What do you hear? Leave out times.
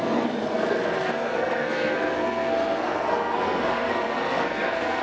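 Class 55 Deltic diesel locomotive D9009 running on its two Napier Deltic two-stroke engines as it approaches along the platform road.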